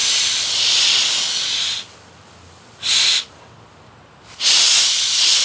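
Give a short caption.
Hot clothes iron pressed onto a wet cloth over a dented wooden tabletop corner, the water flashing to steam in six hissing bursts.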